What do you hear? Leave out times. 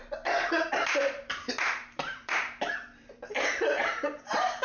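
A person's nonverbal vocal noises, coughs and breathy splutters in quick irregular bursts, with a faint steady hum underneath.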